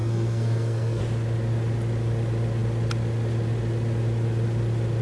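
A steady low machine-like hum with a few faint higher tones over it, and one short click about three seconds in.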